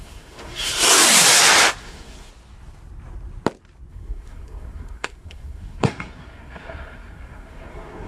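Firework lifting off with about a second of loud rushing hiss, followed by three sharp, separate bangs a few seconds later. A low wind rumble runs underneath.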